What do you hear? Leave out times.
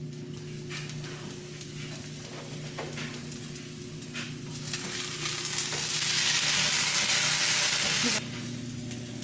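Food frying in pans on a stovetop, scrambled eggs in butter among it, with light taps and scrapes of a utensil as it is stirred.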